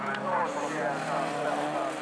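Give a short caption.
Several folkrace cars' engines revving hard as they race on a dirt track, pitches rising and falling with throttle and gear changes.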